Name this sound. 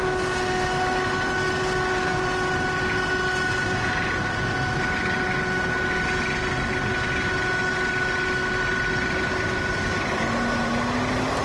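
forage harvester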